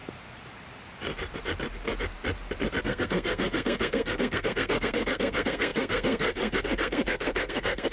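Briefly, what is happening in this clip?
Hand saw cutting through a thin wooden branch in steady back-and-forth strokes, in two long runs with a short pause between.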